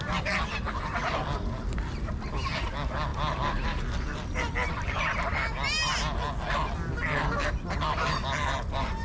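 A large flock of Canada geese and white domestic geese honking and calling over one another without a break, with one clear call standing out about five and a half seconds in.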